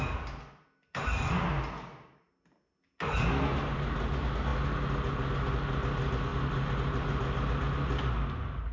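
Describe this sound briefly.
Polaris Patriot 850 two-stroke snowmobile engine starting: two short bursts that die away.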